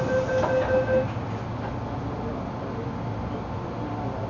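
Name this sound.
subway train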